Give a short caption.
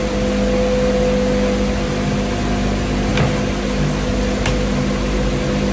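Steady low hum and hiss of room tone.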